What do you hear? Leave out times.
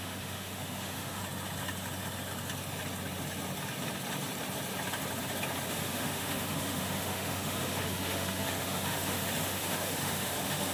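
Kubota DC70 rice combine harvester running steadily as it cuts and threshes, its diesel engine humming under the clatter of the machinery. It grows louder as the machine approaches.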